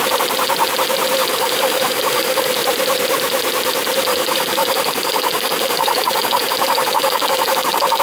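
Underwater sound picked up by a fishing camera towed on the line: a rapid, even mechanical ticking over a steady hum, a little stronger near the end.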